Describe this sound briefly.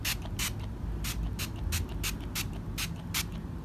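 Hand-held spray bottle sprayed again and again, with short sharp squirts.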